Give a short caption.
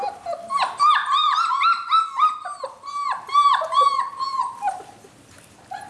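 Three-week-old puppies squealing and whimpering.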